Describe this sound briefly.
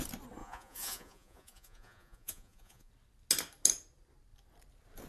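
Scattered metallic clicks and clinks of a ratchet and spark plug socket as the spark plug is worked out of the cylinder head of a 1978 Kawasaki KL250 single.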